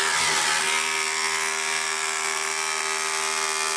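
The small DC motor of a Soda Can Robug toy kit spinning its off-center quarter-circle weight, a steady, loud buzz that shakes the soda-can body and wire legs. There is a light knock just after the start.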